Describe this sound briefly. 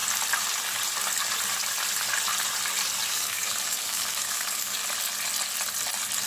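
Whole fish shallow-frying in hot oil in a nonstick wok.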